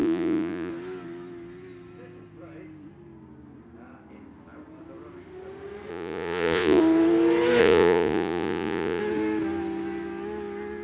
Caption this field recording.
Barry Sheene Classic Races 2009 ... one point stereo mic to minidisk ... 600 bikes ... in line fours and twins ...